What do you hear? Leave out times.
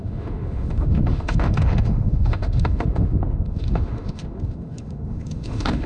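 Scattered knocks, thumps and light metallic clinks as a person climbs about the deck of a small fibreglass sailboat and handles its rigging hardware, over a steady low rumble.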